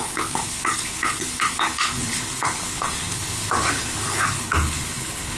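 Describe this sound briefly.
Wooden spoon tapping and scraping against a pan as blended tomato is stirred into simmering onion paste: a dozen or so irregular sharp taps over a faint sizzle.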